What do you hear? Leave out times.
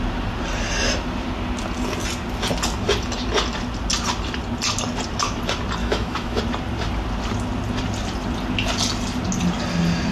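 Eating pho noodle soup close to the microphone: a metal spoon and chopsticks clicking in the bowl, broth sipped and noodles slurped, with wet mouth sounds. Short clicks come irregularly throughout over a low steady hum.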